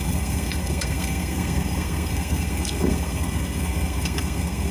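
A steady low engine hum like an idling motor, with a few light clicks scattered through it.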